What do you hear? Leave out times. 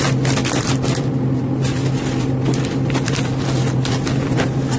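Florist wrapping paper rustling and crinkling as it is handled and folded around a bouquet, in quick irregular crackles, over a steady low hum.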